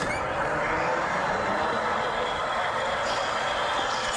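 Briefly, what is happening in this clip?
Mountain e-bike on the move.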